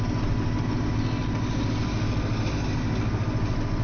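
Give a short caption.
SAME Silver 90 tractor's diesel engine running steadily under load as it pushes a snow plough blade, heard from inside the cab.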